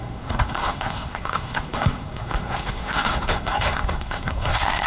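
Plastic blister pack of a carded die-cast toy car crackling and clicking as it is pried open by hand. The sound gets denser and louder near the end.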